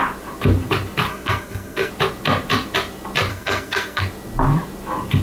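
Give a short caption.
Chef's knife chopping garlic and cayenne pepper on a cutting board.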